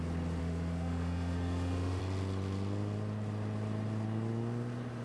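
The 1.6-litre turbodiesel engine of a 1991 VW Jetta, heard from inside the cabin, pulling under boost. Its pitch rises slowly as the car accelerates.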